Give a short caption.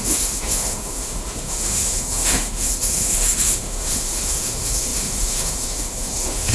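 Banana leaves and a thin plastic glove rustling and crinkling as hands fold the leaf wrappers and press dough onto them.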